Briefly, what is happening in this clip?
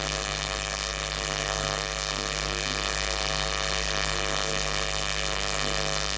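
Steady electrical hum and buzz, rich in overtones and unchanging: electrical noise from inverter-powered lighting.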